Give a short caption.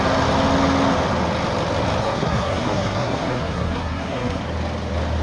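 Dump truck's diesel engine running steadily while its tipper bed is hoisted to dump a load of dirt.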